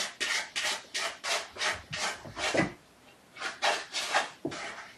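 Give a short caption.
Cat litter being scraped in a litter box.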